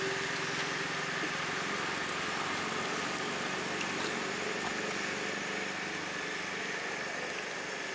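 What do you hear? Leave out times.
Steady outdoor background noise with a thin, continuous high tone.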